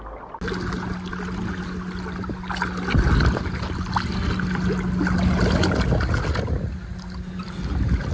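Outdoor river ambience of water moving around a wading angler, with a steady low hum and a single sharp knock about two and a half seconds in.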